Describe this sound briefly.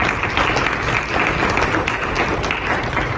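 Small audience applauding.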